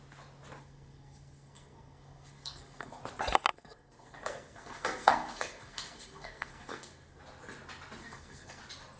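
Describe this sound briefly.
Kelpie-mix dog chewing raw beef tail and chicken from its bowl, crunching through bone in irregular sharp cracks and crackles.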